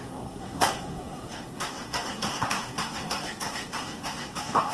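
A sharp click, another just under a second later, then a run of light, irregular clicks and taps from hands working on a garden tractor's small engine. The engine does not crank or run.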